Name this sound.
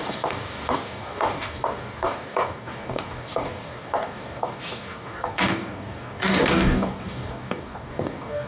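footsteps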